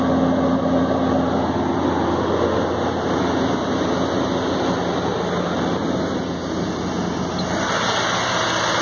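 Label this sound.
diesel generator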